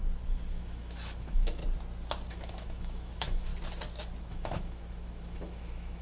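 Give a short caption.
Plastic shrink wrap being torn and crinkled off a hockey card box, in scattered crackles and rustles, a few sharper clicks among them.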